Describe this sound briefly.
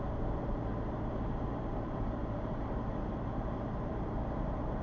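Steady engine and road noise of a car driving, picked up inside the cabin by a dashcam.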